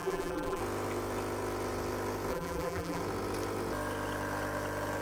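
Nescafé Dolce Gusto capsule machine's pump running with a steady hum as it pushes water through a pineapple juice capsule into a glass. The tone shifts slightly about three and a half seconds in.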